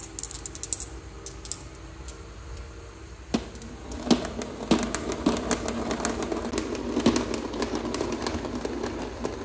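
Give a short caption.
Glass marbles running down marble-run tracks. A rolling rumble gives way to a long stretch of dense clicking and clattering.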